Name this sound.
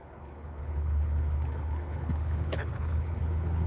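car engine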